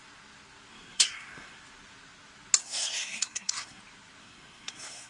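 Metal spoon clinking and scraping against a metal kadhai while blanched broccoli is scooped out of its water. There is a sharp ringing clink about half a second in, another clink near the middle followed by about a second of scraping, and a lighter knock near the end.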